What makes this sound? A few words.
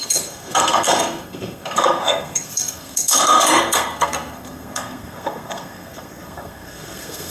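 ratchet wrench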